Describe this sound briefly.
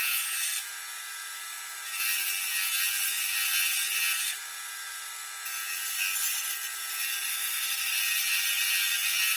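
Wood lathe spinning a celery wood pen blank while it is hand-sanded with sandpaper.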